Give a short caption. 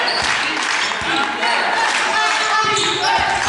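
A basketball is dribbled and bounced on a sports-hall floor during play, with voices shouting in the reverberant hall.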